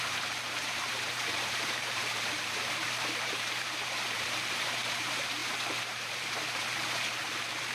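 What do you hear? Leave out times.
Steady rush and splash of water falling down a small waterfall, with a low steady hum underneath.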